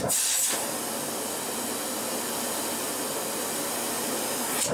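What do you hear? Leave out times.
Electrolux Bolido bagged cylinder vacuum cleaner switched on and running, its motor slowly rising as the power is turned up from minimum, with a few uneven louder surges of air along the way.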